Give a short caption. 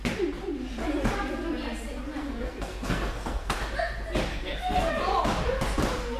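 Boxing gloves smacking against focus mitts in a repeated one-two punching drill, many sharp hits echoing in a large hall, with voices talking underneath.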